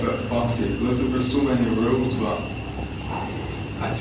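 Crickets chirring in a steady high drone, with a voice speaking quietly underneath.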